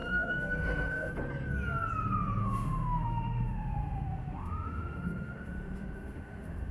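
Wailing emergency-vehicle siren: the pitch jumps up quickly, holds, then slides slowly down, and the cycle repeats about four seconds in. Low street-traffic rumble runs underneath.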